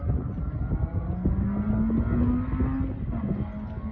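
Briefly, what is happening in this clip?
Rally car engine accelerating hard.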